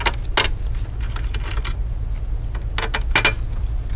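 Scattered small clicks and taps of a screwdriver and loose screws as the three screws holding a CPU fan are taken out. The sharpest knock comes about half a second in and a close pair near three and a half seconds.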